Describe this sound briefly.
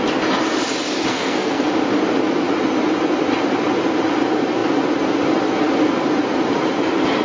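Welded steel tube roll forming mill line running.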